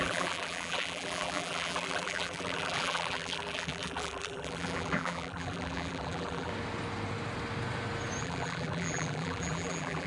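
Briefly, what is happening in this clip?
Hydraulic excavator with a demolition grapple tearing down a building: repeated crashes and clatter of breaking concrete, metal and debris over the running diesel engine.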